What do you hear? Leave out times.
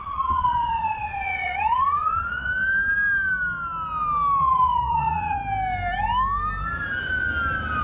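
Fire engine siren wailing on a code 3 response.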